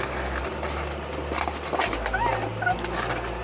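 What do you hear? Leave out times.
A box cutter slitting the packing tape along a cardboard box's seam: scraping and several sharp rips of the tape.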